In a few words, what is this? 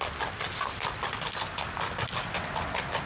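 horse hooves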